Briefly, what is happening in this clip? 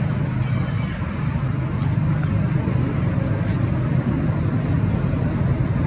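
A steady low rumble of motor traffic.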